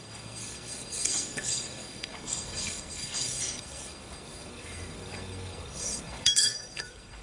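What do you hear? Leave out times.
Pieces of steel clinking against a flat steel plate as they are set down and shifted, each clink with a short metallic ring.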